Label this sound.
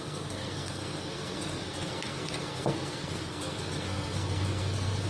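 wood knock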